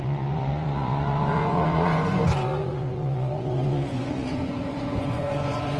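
Racing cars' engines accelerating past, the pitch rising and then falling sharply about two and a half seconds in with a brief crack, as a car goes by; engines keep running afterwards.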